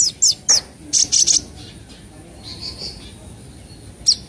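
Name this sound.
sunbird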